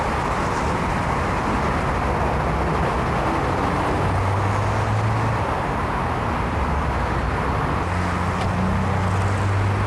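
Heavy, slow-moving car traffic on a multi-lane city road: a steady wash of engine and tyre noise. A low engine drone from nearby cars comes in about four seconds in and again in the second half.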